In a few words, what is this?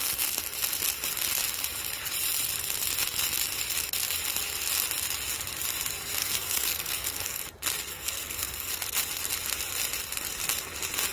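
welding arc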